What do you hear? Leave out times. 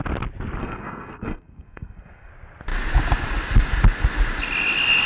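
Whitewater rapids rushing loudly around kayaks, heard close up from helmet and bow cameras in a series of short clips that cut in and out abruptly.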